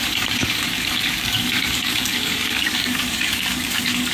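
Macaroni, paneer and onion-capsicum filling frying in oil in a pan on a gas stove: a low, steady sizzle with small crackles.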